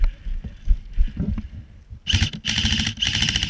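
Airsoft rifle firing on full auto, rapid clicking shots with a buzz: a short burst about two seconds in, then a longer burst of about a second and a half. Before that, low uneven thumps of footsteps and movement.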